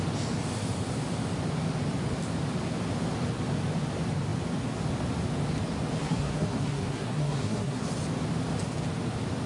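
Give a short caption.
Steady, loud hiss of room noise in a hushed church sanctuary, with a few faint scattered sounds from the congregation.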